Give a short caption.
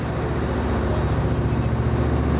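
Boat engine running steadily under way, a loud even hum that shifts abruptly in level and pitch a few times.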